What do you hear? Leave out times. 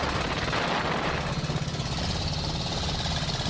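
Outrigger fishing boat's engine running steadily underway, a loud, even drone.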